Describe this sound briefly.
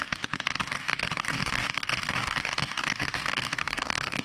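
Ground fountain firework spraying sparks with a dense, continuous crackling of rapid pops.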